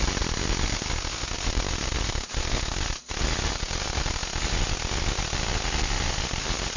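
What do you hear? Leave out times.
Wire-feed welding arc from a Thermal Arc Fabricator 141i laying one long weld bead.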